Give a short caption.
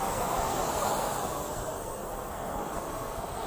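Sea surf washing in around waders' legs and onto the shore, with wind buffeting the microphone.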